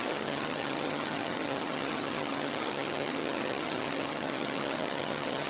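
International Baler TR12-T100 high-pressure two-ram baler running while baling cardboard: a steady machine hum under a constant loud rushing noise, with no distinct knocks.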